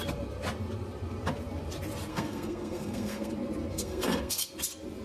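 Carrier 80% gas furnace running with a steady motor hum, with a few sharp clicks and knocks of handling near the start and about four seconds in.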